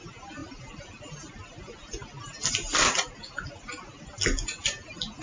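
A few sharp clicks and knocks of things being handled and set down on a tabletop, the loudest about three seconds in.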